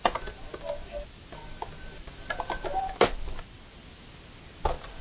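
Plastic housing of an all-in-one computer being handled and shifted on a workbench: scattered light clicks and knocks, with one sharp, much louder click a little past halfway.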